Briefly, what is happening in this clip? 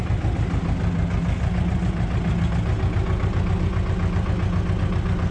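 Tractor diesel engine running steadily soon after a cold start in frost, heard from inside the cab.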